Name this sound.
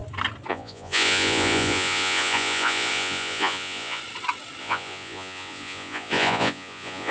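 frying food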